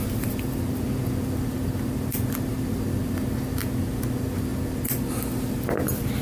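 A few sharp clicks of steel surgical instruments (needle driver and scissors) being handled and set down, a small cluster of them near the end, over a steady low hum.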